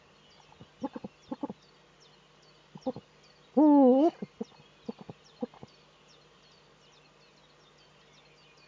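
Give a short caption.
A male Eurasian eagle-owl giving courtship calls.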